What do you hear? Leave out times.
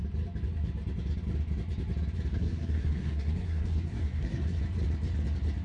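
1967 Chevelle SS's 496 cubic-inch big-block Chevrolet V8 idling steadily through its 3-inch exhaust, with a deep, even note.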